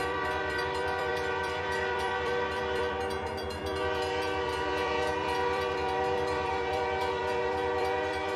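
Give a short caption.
Air horn of an approaching EMD diesel locomotive sounding one long chord over the low rumble of the engines.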